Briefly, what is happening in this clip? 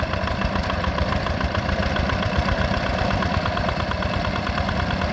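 Single-cylinder Yanmar diesel engine of a Quick G1000 two-wheel hand tractor, running steadily under load as it plows wet paddy mud.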